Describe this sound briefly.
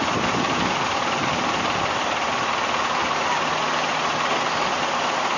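Steady outdoor ambient noise.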